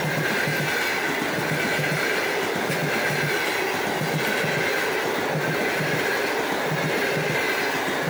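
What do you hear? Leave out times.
Passenger train of an EP1 electric locomotive rolling past close by.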